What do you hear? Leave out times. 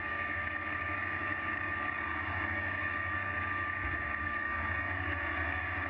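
Heavy diesel earthmoving equipment, a crawler tractor towing a scraper, running steadily under load as the scraper bowl loads dirt: a constant deep engine drone with a steady high whine above it.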